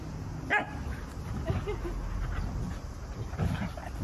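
Akita dogs play-fighting: one sharp bark about half a second in, the loudest sound, then scattered shorter, quieter growls and yips as they wrestle.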